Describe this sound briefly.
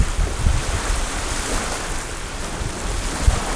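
Small waves lapping and washing over a sandy, pebbly shoreline in a steady wash, with wind buffeting the microphone in uneven low rumbles.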